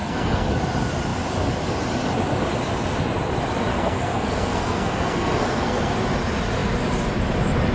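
Trains running through a station close by: a Southern electric multiple unit moves past, and a GB Railfreight Class 73 locomotive draws up on the adjacent line at the head of a test train. Together they make a loud, steady rolling noise.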